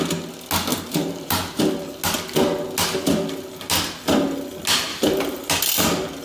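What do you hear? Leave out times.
SRAM Eagle 1x12 drivetrain turned on a repair stand: the chain runs over the spinning cassette and rear derailleur pulleys, with a steady stream of clicks and rattles as it shifts across the sprockets. The drivetrain has just been set up again after a worn chain and a bent derailleur hanger.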